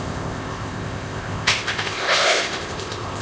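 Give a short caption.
Steady low rumble of background noise.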